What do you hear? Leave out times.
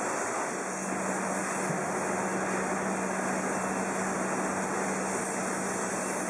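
Industrial laundry machinery running with a loud, steady hiss.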